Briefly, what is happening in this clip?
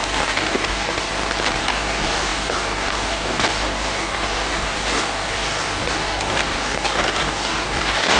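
Steady hiss with scattered crackles and pops over a low steady hum.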